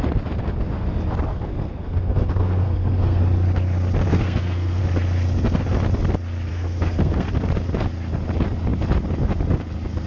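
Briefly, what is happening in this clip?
Straight-piped 600 hp Mack truck diesel pulling hard up a grade under a heavy load of about 58,000 kg gross, a steady low drone with a couple of brief dips. Wind buffets the microphone.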